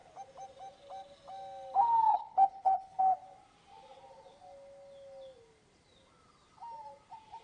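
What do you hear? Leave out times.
Zebra dove (perkutut) cooing over and over.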